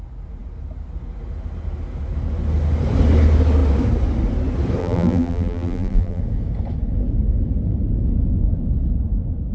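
A train passing close by: a heavy low rumble that builds to its loudest about three and a half seconds in, stays loud, then cuts off suddenly near the end.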